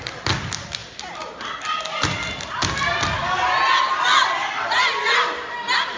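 A step team stomping in boots and clapping on a wooden stage: a quick series of sharp thuds and claps. Shouted voices join in over the second half.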